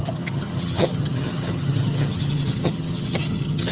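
A steady low machine hum, with a few faint knocks and rustles as a large grass carp is lifted off the ground and hung on a hand-held hanging scale.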